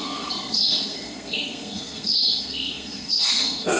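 A small bird chirping repeatedly, short high chirps about once a second, with a brief rustling noise near the end.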